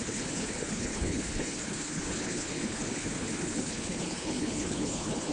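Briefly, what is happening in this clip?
Steady drone of a moving road vehicle heard from inside, an even hiss over a continuous low hum with no change in pace.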